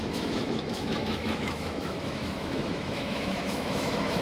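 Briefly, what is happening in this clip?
Canadian Pacific passenger train's cars rolling past on a curve, wheels running steadily on the rails with short clicks over the joints and some intermittent wheel squeal.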